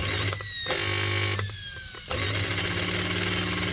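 Skil 600 W corded drill running in series with a washing machine's brushed motor while its chuck is held back by hand, a steady motor whine that sags slightly in pitch. It cuts out briefly about a second in and again for about half a second near the middle.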